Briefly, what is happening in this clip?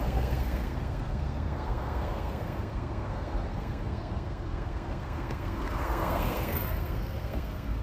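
Wind buffeting the microphone: a steady low rumble.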